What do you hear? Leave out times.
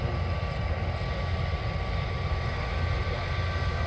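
Old Case IH 1680 Axial-Flow combine running while harvesting and spreading straw. It makes a steady, even engine drone with a constant high whine over it.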